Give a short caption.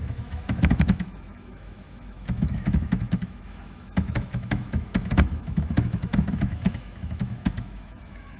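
Typing on a computer keyboard: bursts of rapid keystroke clicks with short pauses between.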